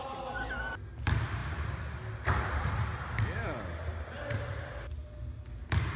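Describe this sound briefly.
Basketball bouncing with irregular hard thuds on a hardwood gym floor and against the rim and backboard during dunk attempts.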